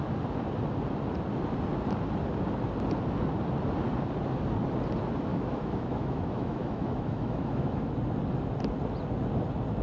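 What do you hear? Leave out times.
Steady wind rushing over the microphone of a camera on a moving bicycle.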